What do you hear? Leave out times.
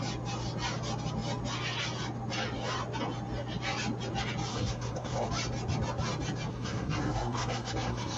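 Paintbrush bristles scratching and rubbing across the canvas in short, irregular oil-paint strokes, over a steady low hum.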